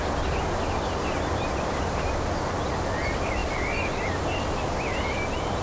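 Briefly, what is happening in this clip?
Several birds singing and calling at once, a dense run of short chirps and twitters, over a steady low background rumble.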